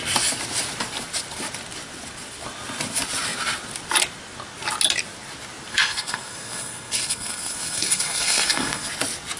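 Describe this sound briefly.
Gloved hands handling a car's ignition distributor and the parts around it: quiet rustling and rubbing with scattered clicks and knocks.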